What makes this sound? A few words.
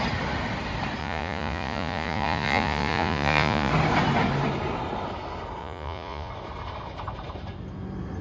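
train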